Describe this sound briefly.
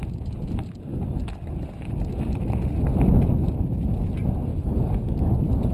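Mountain bike riding along a dirt trail: a steady rumble of tyres on the ground with many small knocks and rattles as the bike goes over bumps.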